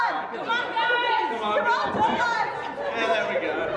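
Chatter of several people's voices overlapping, in a large room.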